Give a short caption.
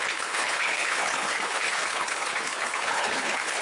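Audience applauding: many hands clapping steadily, with a few voices mixed in.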